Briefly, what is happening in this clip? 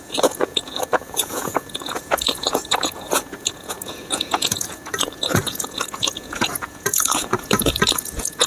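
Close-miked mouth sounds of a person eating rice and curry by hand: irregular wet chewing with crisp crunches.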